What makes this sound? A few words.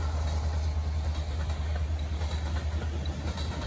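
freight train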